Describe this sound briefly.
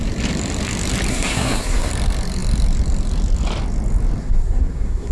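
A bicycle ridden past under a steady low wind rumble on the microphone.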